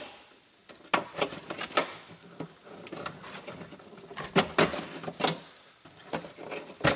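Irregular clicks, knocks and light clattering of hands working inside a Honda CR-V's door cavity. The plastic electrical connectors of the door lock actuator are being unclipped and the wiring harness pulled loose. The sharpest click comes right at the start, and there is a run of knocks about four and a half seconds in.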